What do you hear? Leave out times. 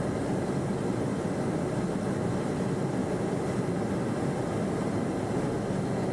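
Steady cabin noise of an Eclipse 500 very light jet in flight, heard from inside the cockpit: the even hum of its twin Pratt & Whitney PW610F turbofans blended with airflow rush, with a faint steady tone running through it.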